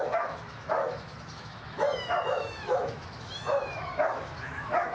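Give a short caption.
Several young kittens mewing over and over, short, high cries that rise and fall and often overlap.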